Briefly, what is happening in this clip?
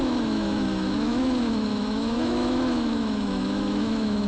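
FPV quadcopter's electric motors and propellers buzzing loud and close, heard from its onboard camera, the pitch rising and falling constantly with the throttle.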